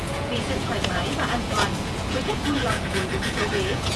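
Airliner cabin noise: a steady low rumble of engines and air, with voices talking faintly under it.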